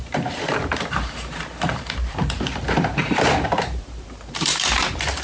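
Paper being handled on a desktop: soft rustling with scattered light taps and clicks, the sharpest about three seconds in and a few more near the end.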